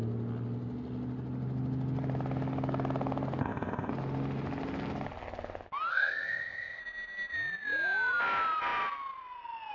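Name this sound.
siren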